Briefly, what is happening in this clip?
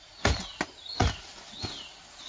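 Machete blade chopping into a banana plant's soft trunk: about six sharp chops at uneven intervals as the trunk is cut through.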